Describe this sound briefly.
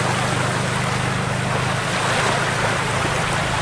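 Wind-driven waves washing steadily against a sandy reservoir shore, over a steady low hum.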